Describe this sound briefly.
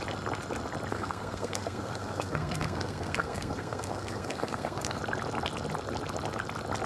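Chicken and bottle gourd curry simmering in a pan, a steady crackle of small bubbles popping in the thick sauce.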